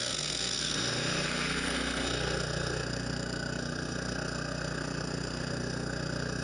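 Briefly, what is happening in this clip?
Bobcat mini excavator's diesel engine running steadily.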